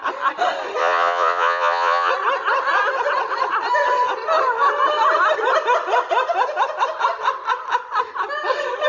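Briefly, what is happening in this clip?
A group of women laughing together without a break, several voices overlapping in quick rhythmic ha-ha pulses: deliberate, sustained laughter-yoga laughter.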